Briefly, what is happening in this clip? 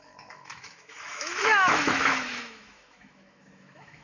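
Small two-stroke chainsaw, a Stihl 020T, idling.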